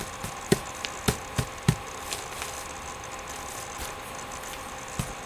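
A few short knocks and taps: four in quick succession a little after half a second in, then two more near the end, over a steady low electrical hum.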